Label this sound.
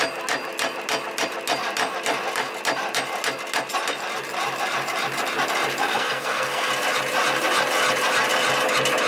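power hammer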